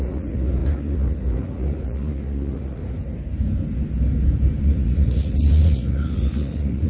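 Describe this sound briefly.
A steady low rumble of background noise.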